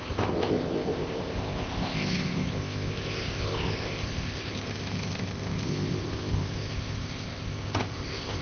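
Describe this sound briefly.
Motorbike engine running at low speed with steady road noise, while other motor scooters pass close by in the opposite direction.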